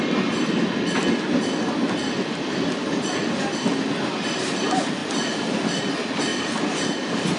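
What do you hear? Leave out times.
Horn of an Alco S1 diesel switcher locomotive sounding a long blast, a short one and another long one. Under it the steady rumble and clatter of the train riding the rails.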